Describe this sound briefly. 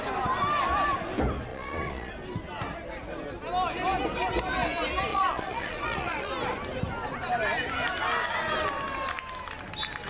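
Voices calling and shouting across an outdoor football pitch during play, several at once and overlapping, many of them high-pitched.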